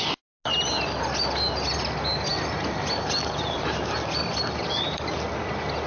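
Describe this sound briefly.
Small birds singing, many short high chirps and whistles overlapping over a soft outdoor hiss.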